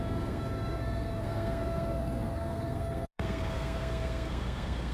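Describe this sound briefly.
Loud, steady helicopter cabin noise.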